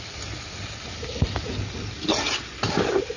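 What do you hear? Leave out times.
Meat frying in masala in a black wok, a steady sizzle.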